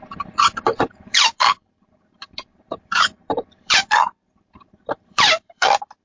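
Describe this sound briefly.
Silicone pop-it fidget toys being pressed bubble after bubble: runs of quick soft pops and clicks, coming in bursts with short pauses between them.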